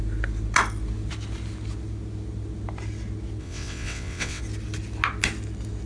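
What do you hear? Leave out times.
Plastic toy containers handled close up: scattered sharp clicks and taps as lids snap and cases knock, a few in quick pairs, with short soft rustles of small foam beads and sprinkles going into a glass dish. A faint steady hum lies underneath.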